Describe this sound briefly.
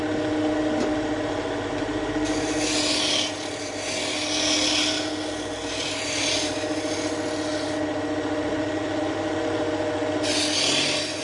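Wood lathe running with a steady motor hum while a turning tool works the spinning wood, its scraping noise starting and stopping in stretches.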